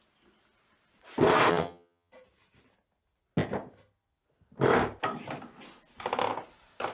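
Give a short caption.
Plywood cabinet parts and clamps being handled, with short knocks and a few louder scrapes of wood on wood.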